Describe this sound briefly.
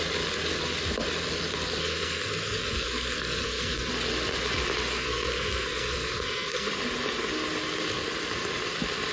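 Diced onions and peppers sizzling steadily in butter and oil in an Instant Pot's stainless steel inner pot on sauté, as the vegetables are sweated soft and stirred with a plastic spoon.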